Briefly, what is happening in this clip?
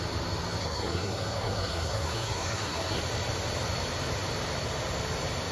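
Jet turbofan engines of a four-engine BAe 146-family airtanker running as it taxis, a steady whine over a low rumble.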